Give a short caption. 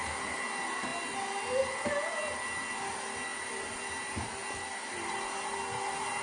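Handheld cordless vacuum cleaner running steadily, a constant motor whine with airflow hiss, as its crevice nozzle is worked over a tabletop to suck up debris.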